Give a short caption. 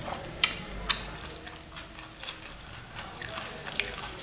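Chewing a mouthful of lachha paratha with paneer curry.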